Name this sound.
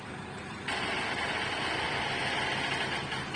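crane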